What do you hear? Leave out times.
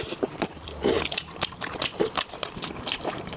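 Close-miked eating sounds of spicy braised soft-shell turtle: wet chewing and sucking on meat and bones, a dense run of mouth clicks with a few louder slurping bursts.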